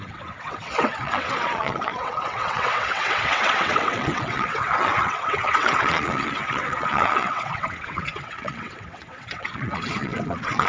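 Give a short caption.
Seawater splashing and sloshing as a fishing net is hauled in beside a boat, with the water churned up where the net is drawn tight.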